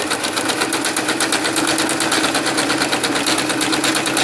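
Electric sewing machine stitching a seam: a rapid, even clatter of needle strokes over the steady hum of its motor.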